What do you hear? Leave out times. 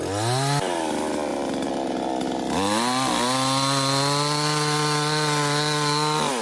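Salem Master gas chainsaw cutting through a log.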